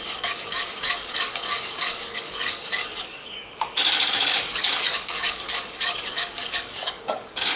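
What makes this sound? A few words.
spoon stirring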